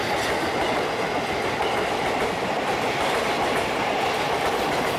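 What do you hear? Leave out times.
Electric commuter train pulling out of the station and accelerating away, wheels clattering on the rails.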